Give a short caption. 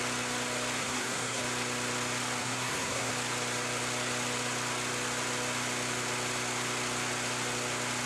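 Petrol-engine balloon inflator fan running steadily, blowing cold air into a hot-air balloon envelope during cold inflation.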